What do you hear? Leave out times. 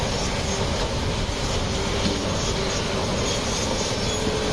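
Heavy quarry machinery at work.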